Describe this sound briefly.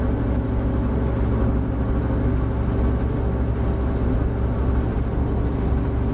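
Opel Blazer cruising at a steady 115 km/h, heard from inside the cabin: constant engine drone mixed with road and wind noise, with no change in pitch or level.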